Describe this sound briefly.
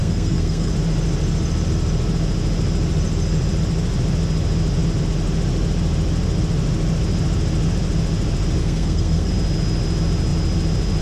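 Robinson R66 turbine helicopter in flight, heard from on board: a steady, loud drone of engine and rotors with a thin high whine running through it.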